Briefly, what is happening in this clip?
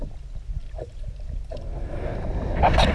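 Scuba diver breathing through a regulator underwater.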